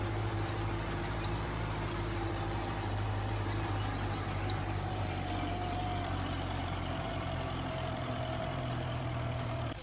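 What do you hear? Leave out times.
Kubota MU4501 tractor's four-cylinder diesel engine running steadily under load while pulling a ridging implement through the soil, with a thin whine above the engine note.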